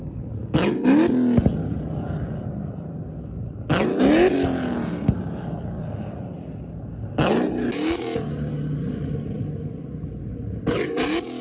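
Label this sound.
car exhaust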